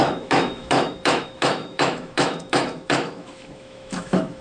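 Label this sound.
mallet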